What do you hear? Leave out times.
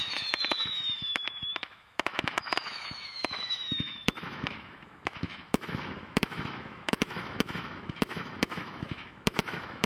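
Fireworks display: a dense barrage of launches and aerial bursts, a rapid run of bangs and pops.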